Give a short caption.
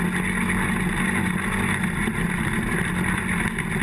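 ATV engine running as the quad rides a rough dirt trail, its pitch rising and falling with the throttle.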